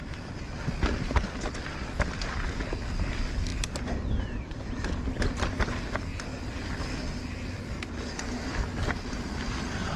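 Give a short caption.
Mountain bike rolling along dirt singletrack: steady tyre noise on the dirt, with frequent sharp clicks and rattles from the bike over bumps and roots.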